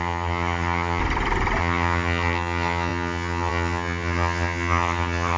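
Diesel farm tractor engine running steadily at close range as it pulls an empty grain trolley up beside a combine harvester, which runs alongside.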